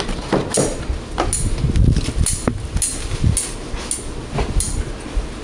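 Irregular sharp clicks and clinks, about two a second, from metal hand-mixer beaters being handled.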